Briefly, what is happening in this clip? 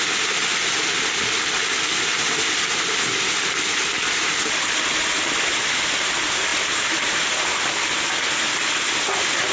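Waterfall's steady rush of falling water, a constant even hiss with no let-up.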